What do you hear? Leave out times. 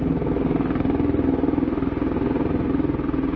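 MV-22 Osprey tiltrotor hovering overhead, its rotors and engines making a steady low rumble with a fast pulsing.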